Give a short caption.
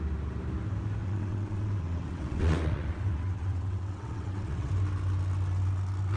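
Monster truck engine running with a steady deep drone, with a few brief loud bursts along the way.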